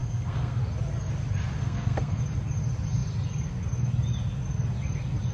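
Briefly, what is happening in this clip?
Outdoor forest ambience: a steady low rumble under a thin, unbroken high insect drone, with a few faint short high calls now and then.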